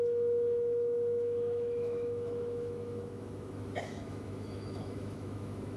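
Public-address system ringing with a loud, steady, single-pitched feedback tone that fades away about three and a half seconds in. A sharp click follows, then a low hum from the sound system, a sign of a microphone or PA fault being dealt with.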